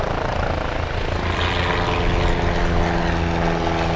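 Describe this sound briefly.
Police Airbus Helicopters EC135 P2 in a low hover, its twin Pratt & Whitney PW206B2 turboshafts and rotors running steadily with a fast low rotor thump.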